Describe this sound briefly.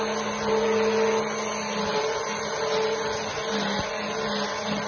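String trimmer running steadily at full speed, its spinning line cutting grass and weeds; a steady whine.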